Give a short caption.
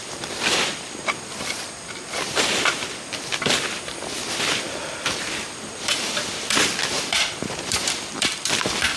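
Steel shovel striking the earth of a grave mound, packing the soil down with repeated sharp slaps.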